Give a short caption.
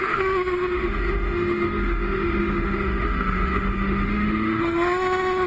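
Ski-Doo MXZ X 850 E-TEC snowmobile's two-stroke twin engine running at trail speed. Its pitch climbs and falls several times as the throttle is opened and eased, over a steady rushing noise.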